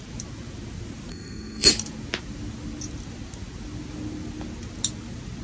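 Steel jewellery pliers clicking against each other and the wire while wire-wrapping a loop: one sharp click about one and a half seconds in, a softer one half a second later, and a couple of faint ticks near the end.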